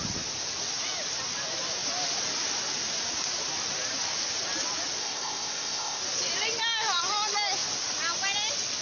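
Sea surf washing onto a sandy beach: a steady rushing. From about six and a half to eight and a half seconds in, high-pitched voices shout over it.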